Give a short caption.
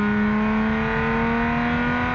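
Car engine heard from inside the cabin, accelerating hard down a straight.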